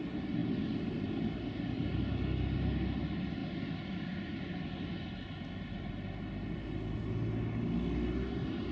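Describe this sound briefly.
Diesel railway engine running steadily: a low drone with engine tones that swells and eases slightly.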